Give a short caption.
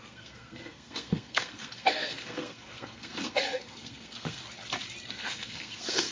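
A hand rummaging through blue swimming crabs in a basin of shallow water: irregular splashes and the clatter of shells knocking together, a few louder knocks among them.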